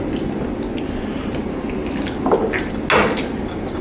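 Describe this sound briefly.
Tongs and food clattering on an electric griddle and a small dipping bowl.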